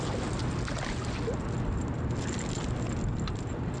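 Steady low wind and river-water noise on an open bass boat, with a faint click about a second in and a sharper click near the end.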